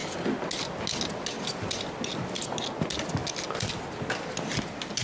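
Kitchen utensils clicking and scraping in short, irregular strokes while potatoes are being peeled and cut at a counter.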